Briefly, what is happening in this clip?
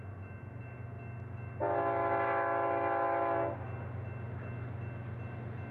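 BNSF freight train's diesel locomotive sounding its multi-chime air horn in three blasts (long, short, long) over the low, steady drone of its engine. After the last blast the train's rumble and wheel rattle grow louder and hold steady.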